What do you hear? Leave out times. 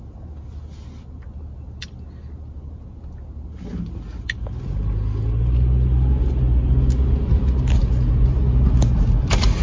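A moving car's road noise, heard from inside.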